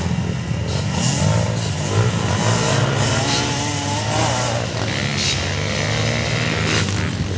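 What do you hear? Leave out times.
Motocross dirt bike engines revving and easing off, their pitch rising and falling over and over.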